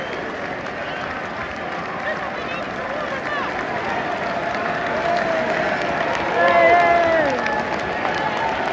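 Football stadium crowd: a steady hubbub of many voices with clapping, and a louder spell of shouting about six and a half seconds in.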